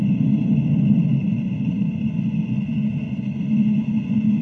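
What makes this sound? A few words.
BBs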